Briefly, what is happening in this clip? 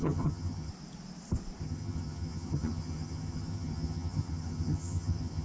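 Insects chirping in a steady high trill with quick repeated chirps, over a low steady hum. A few short dull knocks break in.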